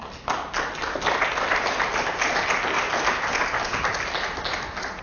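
Audience applauding, starting about half a second in, building, then dying away near the end.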